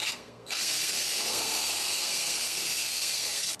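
Cordless DeWalt drill with a larger bit: a short blip, then about three seconds of steady running as it bores into the end of a wooden board, widening the screw hole so the screw's shank will fit. It cuts off just before the end.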